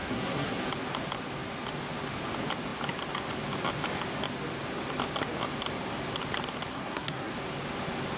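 Model passenger train running on the layout's track: a steady rushing noise with many light, irregular clicks of its wheels over the rails.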